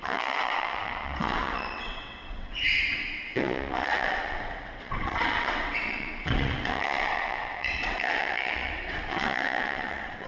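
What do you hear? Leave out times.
A squash rally.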